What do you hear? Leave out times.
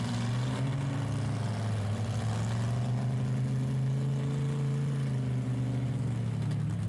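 Mud truck engine running hard through a mud pit, revving up and down under throttle.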